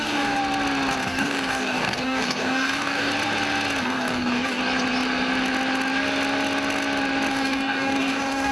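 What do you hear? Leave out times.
Legends car's Yamaha 1250 cc four-cylinder motorcycle engine running hard, heard from inside the open cockpit under heavy road and wind noise. The engine note holds high and steady.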